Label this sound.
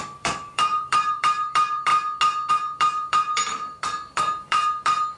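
hammer on anvil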